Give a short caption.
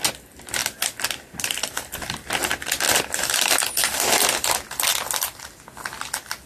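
Plastic MRE beverage bag crinkling in the hands in irregular crackles and clicks while freeze-dried instant coffee is put into it.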